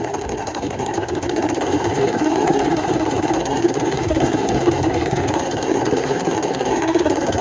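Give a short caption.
Usha Stitch Magic automatic sewing machine sewing a dense zigzag embroidery stitch at its widest width and shortest length.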